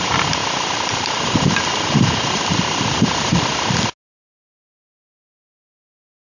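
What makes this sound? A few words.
camera noise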